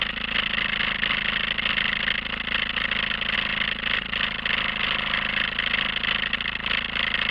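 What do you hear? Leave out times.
Off-road vehicle's engine idling steadily.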